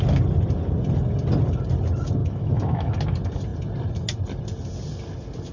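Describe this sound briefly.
Low, steady rumble of a vehicle travelling along a road, engine and road noise together, with scattered light clicks and knocks.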